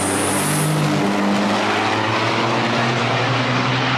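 Two bobtail semi trucks' diesel engines at full throttle, accelerating hard down a drag strip, with a high whine rising over the first second.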